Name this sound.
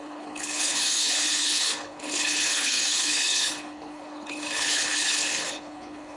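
grinder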